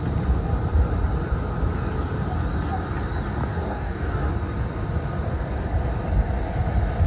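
Outdoor evening ambience: a steady high-pitched insect drone, like crickets, over an uneven low rumble, with a louder low thump near the end.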